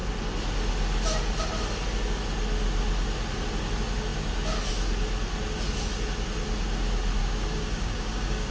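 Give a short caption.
Steady low drone of a semi truck's idling diesel engine as heard inside the cab, with a few faint clicks scattered through it.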